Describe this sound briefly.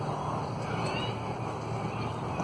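Australian ringneck parrots (twenty-eights) chattering: short, high chirps sliding in pitch, in a few quick clusters, faint over a steady background hum.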